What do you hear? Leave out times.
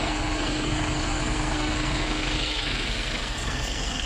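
Mercedes Actros 2548's 12.8-litre straight-six diesel idling steadily, a low, even hum.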